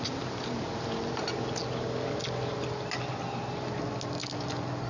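People eating with their mouths and hands: scattered lip-smacking and chewing clicks, the sharpest a little after three seconds, over a steady low hum.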